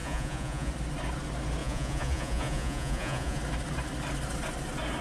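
Norfolk Southern diesel-electric locomotives idling with a steady low rumble, heard from inside a car.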